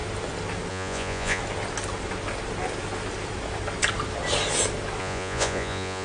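Close-up eating by hand: soft wet clicks and squishes of fingers in rice and curry and of a mouthful being taken and chewed, with a brief wet rustle about four and a half seconds in, over a low steady hum.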